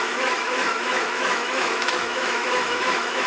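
Countertop blender running steadily at one speed, puréeing a red liquid mixture in its jar, with a steady motor whine.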